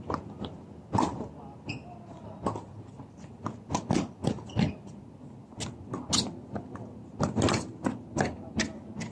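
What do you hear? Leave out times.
Tennis balls being struck by rackets and bouncing on a hard court during a rally: a string of sharp, irregular pops and knocks.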